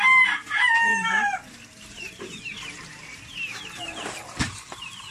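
A rooster crowing once, loud and about a second and a half long, its call falling in pitch at the end. Faint high chirps follow, with a single sharp click near the end.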